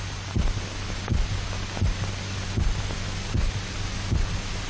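A revived dog's heart beating on its own after the artificial circulation machine is disconnected: regular lub-dub beats about 80 a minute over a steady low hum.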